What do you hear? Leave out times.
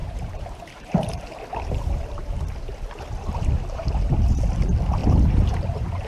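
Canoe being paddled: water swishing and lapping around the hull.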